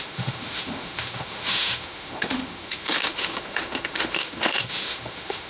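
Makeup products and cases being set down into plastic organizer trays in a drawer: a scatter of light plastic clicks and taps, with the sharpest clicks in the second half.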